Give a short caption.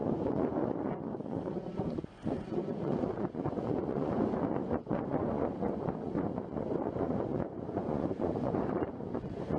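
Loud, uneven rushing noise of a car on the move, heard from inside the cabin: road and engine noise with wind on the microphone.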